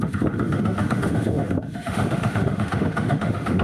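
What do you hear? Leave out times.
Outrigger fishing boat's engine running steadily at low speed.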